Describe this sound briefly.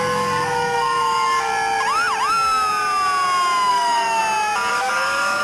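Several emergency vehicle sirens sounding at once in a parade, their slow rising and falling wails overlapping.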